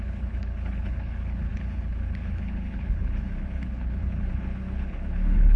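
Land Rover Discovery 300Tdi's 2.5-litre four-cylinder turbodiesel running at low revs as the truck crawls over muddy ground, a steady low hum that grows louder about five seconds in.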